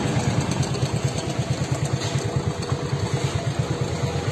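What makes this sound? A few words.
motorcycle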